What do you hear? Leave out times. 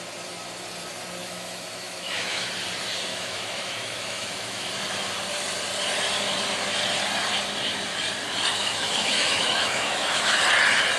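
Airbus A320neo turbofan engines running on the apron.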